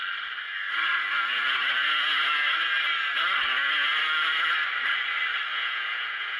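Motocross bike engine heard through an on-board camera as the rider races. It picks up about half a second in, rising in pitch, drops at a gear change about halfway, rises again, then eases to a steadier run near the end.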